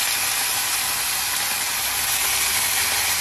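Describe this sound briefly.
Pork chops sizzling steadily as they fry in a nonstick frying pan, with a few sharp clicks of the tongs against the pan as the chops are turned over.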